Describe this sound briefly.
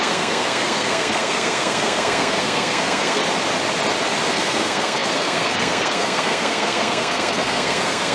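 Waterfall rushing: a steady, even wash of falling water with no breaks or changes.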